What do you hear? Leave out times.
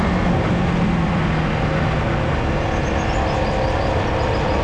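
Yamaha R15M motorcycle's 155 cc single-cylinder engine running on the road with heavy wind rush.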